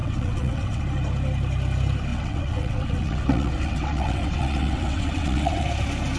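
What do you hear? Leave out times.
John Deere tractor's diesel engine running steadily as it drives a Bharat round baler through straw stubble.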